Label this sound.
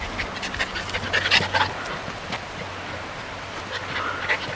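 dog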